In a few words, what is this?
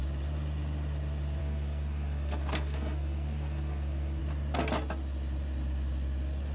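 excavator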